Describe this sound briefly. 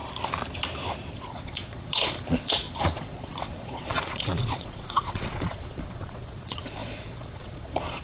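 A person chewing a mouthful of crunchy raw salad greens close to the microphone, with irregular crisp crunches and small mouth clicks.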